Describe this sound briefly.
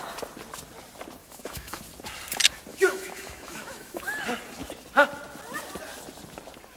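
Footsteps shuffling on a hard floor, with a few sharp knocks, under scattered short voices from a watching crowd. It is a tense hush between bursts of crowd shouting.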